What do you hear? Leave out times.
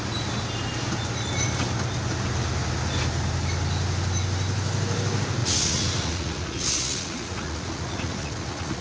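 Truck's diesel engine running steadily under way, a low drone heard from inside the cab.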